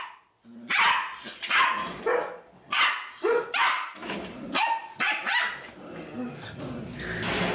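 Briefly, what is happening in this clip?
Eight-week-old Rottweiler puppies play-fighting, giving a rapid string of short, sharp barks and yips mixed with growls.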